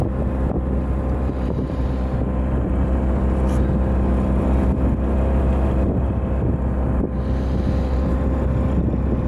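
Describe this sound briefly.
Small boat's motor running steadily at a constant speed, with wind buffeting the microphone.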